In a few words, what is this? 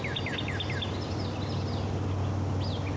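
songbird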